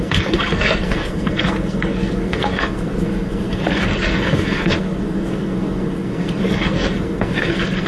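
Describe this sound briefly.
Can and utensils clicking and knocking against a plastic mixing bowl as shredded canned chicken is scraped out into cooked pasta and stirred in with a spoon.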